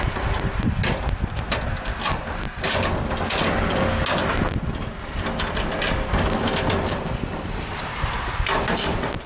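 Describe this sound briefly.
A padlock and metal hasp on a corrugated metal roll-up storage door being worked to lock it: scattered metallic clicks, knocks and rattles over a steady low rumble.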